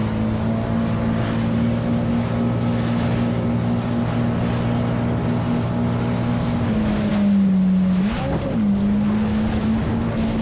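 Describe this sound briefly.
Jet ski engine running steadily at speed over choppy water, with wind buffeting the microphone and spray hissing.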